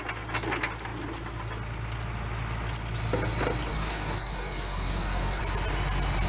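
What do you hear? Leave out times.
Case IH 1455 XL tractor's six-cylinder diesel running steadily under heavy load while ploughing, with the rattle and knocks of the reversible plough and packer in the soil.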